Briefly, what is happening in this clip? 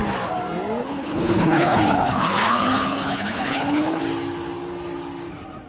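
Drift car engine revving hard, its pitch sweeping up and down over and over, with tyres skidding.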